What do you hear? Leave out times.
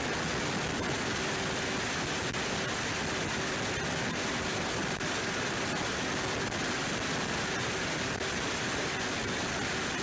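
Offshore powerboat's engines running steadily: a loud, even noise with a low steady hum under it, with no change in pace.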